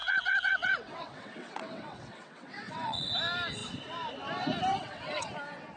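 A man shouting encouragement for about the first second, then quieter distant voices and chatter.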